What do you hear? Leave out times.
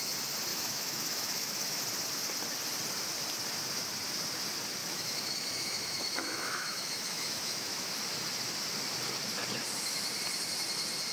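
Insects droning steadily at a high pitch over a low hiss.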